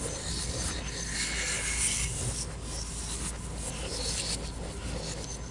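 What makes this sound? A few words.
stylus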